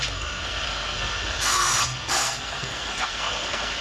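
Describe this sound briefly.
A wooden box being sanded by hand with sandpaper.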